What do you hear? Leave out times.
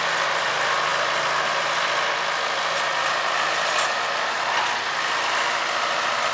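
John Deere tractor's diesel engine running steadily under load as it pulls a disc harrow through the soil.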